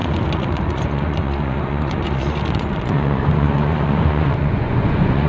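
Steady rumble of a car driving at speed, heard from inside the cabin: engine, tyre and wind noise with no change in pace.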